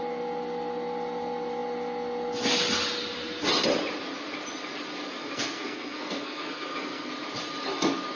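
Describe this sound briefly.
Automatic four-head edible-oil filling machine.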